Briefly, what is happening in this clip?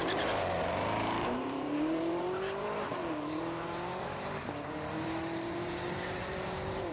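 Chevrolet Camaro ZL1's supercharged V8 at full throttle on a drag-strip pass, its pitch climbing and dropping back with each upshift several times over a haze of tyre and wind noise.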